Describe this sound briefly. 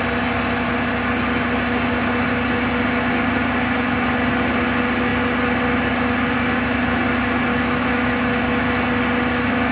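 Bosch WAQ28470GB washing machine spinning its empty drum at its top speed of 1400 rpm: a steady motor hum with a clear steady tone.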